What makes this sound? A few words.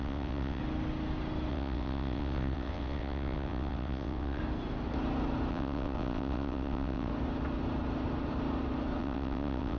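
engine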